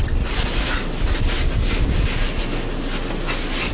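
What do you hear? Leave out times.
A pet dog whining, among irregular clicks and rustles from people eating at the table.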